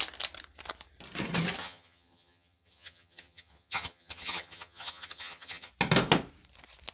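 Foil packet of slime powder crinkling in the hands as it is cut open, in bursts of crackly crinkles with a short lull partway through.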